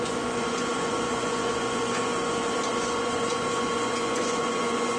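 Steady machine hum made of several constant tones, with a few faint light ticks.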